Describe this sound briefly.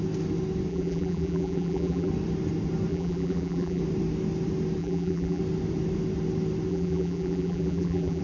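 Boeing 767-300ER's wing-mounted turbofan engines idling while the airliner stands still, heard inside the cabin as a steady hum with a constant low tone.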